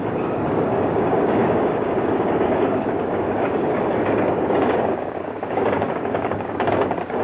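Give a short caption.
Space Shuttle Columbia's solid rocket boosters and main engines firing during ascent: loud, steady, crackling rocket noise.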